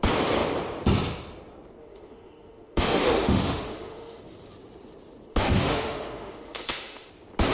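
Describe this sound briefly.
Aerial fireworks bursting overhead.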